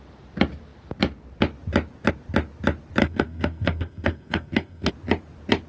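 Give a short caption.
A kitchen knife chopping yellow pickled radish on a wooden cutting board.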